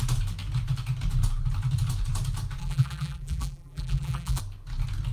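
Fast typing on a computer keyboard: a rapid, continuous run of key clicks with a brief pause about four seconds in.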